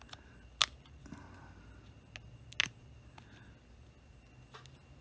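A handful of sharp, separate clicks of hard plastic as the opened FLIR ONE thermal camera body is handled. The loudest come about a second in and near three seconds, with smaller ones near the end, over a faint low steady hum.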